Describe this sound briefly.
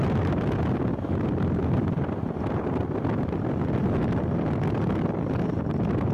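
Steady wind rush on the microphone of a motorcycle riding at road speed, mixed with the motorcycle's running.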